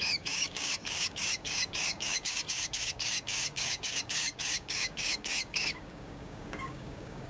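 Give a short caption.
Hungry swiftlet chick begging in the nest.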